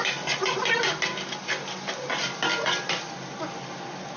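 Sliced onions sizzling in hot oil in a large aluminium pan, while a metal spatula scrapes and clicks against the pan bottom in two bouts of stirring, the second ending about three seconds in.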